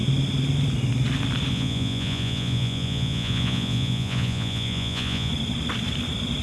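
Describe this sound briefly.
Crickets chirring in one steady, high, even tone.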